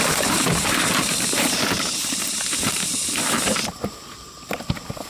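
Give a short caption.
Water rushing and splashing.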